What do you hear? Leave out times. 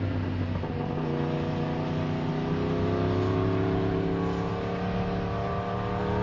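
Yamaha MT-10's crossplane inline-four (CP4) engine heard from on the bike as it is ridden, the revs rising and falling.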